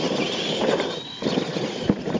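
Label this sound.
RC truck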